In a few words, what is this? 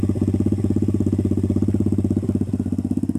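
motorcycle engine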